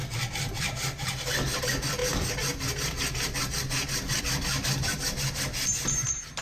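A hand hacksaw cutting through a bicycle fork's metal steerer tube in quick, even back-and-forth strokes that stop near the end.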